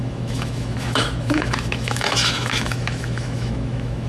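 Beaded cell phone strap being handled on its cardboard packaging card: small clicks and rattles of the beads and light rustling of the card, the sharpest click a little past two seconds in. A steady low hum runs underneath.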